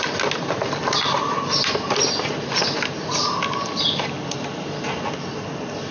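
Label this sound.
plastic parts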